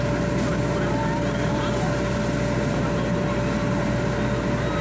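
Steady outdoor background noise, heaviest in the low range, with a steady high hum and faint distant voices.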